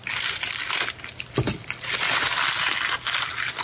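Metallic gift wrap and tissue paper crinkling and tearing as a package is unwrapped by hand, with a sharp crackle about a second in and denser, continuous crinkling from about halfway.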